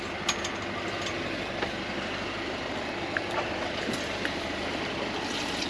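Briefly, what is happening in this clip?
Boat motor running steadily under way, with water and wind noise and a few sharp knocks.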